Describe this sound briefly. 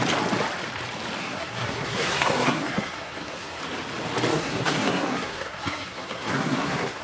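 Ocean waves breaking and washing up the shore: a rushing surf noise that swells and fades as each wave comes in.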